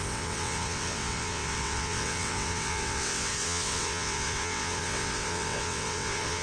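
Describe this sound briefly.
Small electric gear motors of a homemade model straddle carrier running steadily as it drives, a steady tone over an even hiss with a few light ticks.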